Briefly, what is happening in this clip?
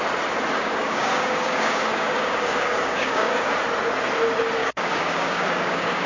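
Steady din of a covered station platform beside a standing Metra commuter train, with footsteps of people walking.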